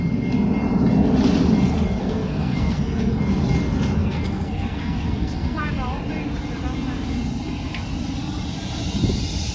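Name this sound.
ambient noise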